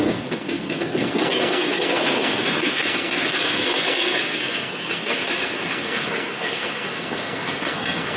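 Freight train tank cars and a covered hopper rolling past, their steel wheels clacking over the rail joints in quick, uneven clicks. The sound fades as the end of the train goes by.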